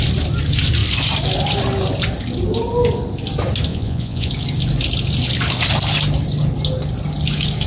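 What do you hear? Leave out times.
Water trickling and splashing with scattered drips, over a low steady hum.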